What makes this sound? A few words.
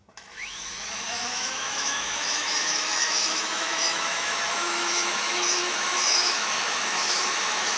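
rotary tool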